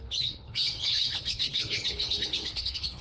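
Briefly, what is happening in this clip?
Caged lovebird singing in the long chattering "ngekek" style.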